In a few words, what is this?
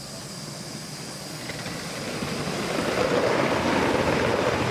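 model train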